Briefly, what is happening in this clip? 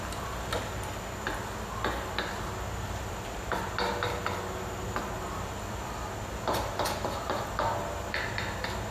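Chicken stir-fry in tomato sauce sizzling gently in a stainless steel wok.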